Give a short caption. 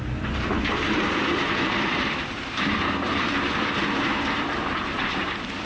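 Dump truck's diesel engine running as the body tips.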